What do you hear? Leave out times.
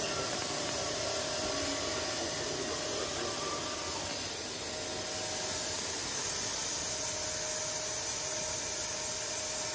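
Steady mechanical running noise with a hiss and a faint whine, as of a Studer S40 universal cylindrical grinder running under power.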